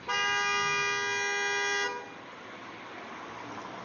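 Car horn sounding one loud, steady blast of about two seconds, which starts sharply and cuts off; after it, only steady outdoor background noise.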